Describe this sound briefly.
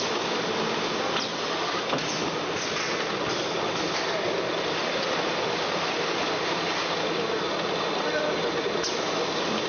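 Drop-type case packing machine for 5-litre oil bottles running.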